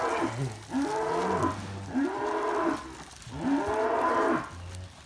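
Cow mooing four times in a row, each call about a second long and rising then falling in pitch.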